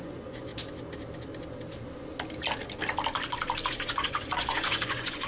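Paintbrush working wet acrylic paint on a palette: a rapid, irregular run of small wet clicks and drip-like pops that starts about two seconds in, over a faint steady hum.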